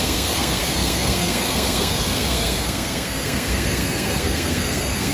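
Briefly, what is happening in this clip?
A steady, even rushing hiss of outdoor background noise, with no distinct events.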